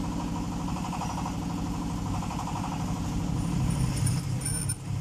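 Small motorcycle engine idling steadily in the workshop. A few faint metallic clicks come about three and a half to four and a half seconds in.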